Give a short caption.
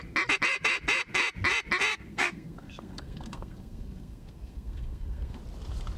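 Mallard duck call blown by a hunter to work passing mallards.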